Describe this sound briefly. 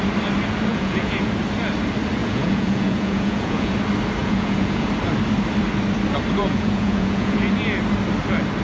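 Electric arc furnace running on UHP 400 mm graphite electrodes: a loud, steady roar of the arcs with a strong low hum.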